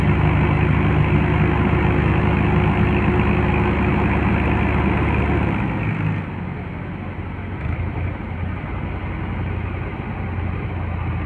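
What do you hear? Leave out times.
Farm tractor diesel engines running under load, hauling a loaded sugarcane trolley.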